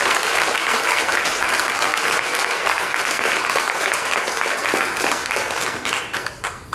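Audience applauding, the claps thinning out and dying away near the end.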